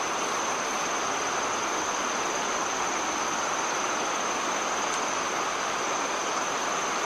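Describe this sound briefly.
Steady rush of flowing river water, with a continuous high-pitched insect drone over it.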